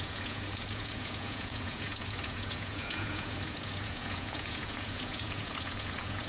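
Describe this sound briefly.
Eggs frying in hot olive oil in a pan: a steady sizzle with scattered small pops and crackles, as hot oil is spooned over the yolks to set them. A low steady hum runs underneath.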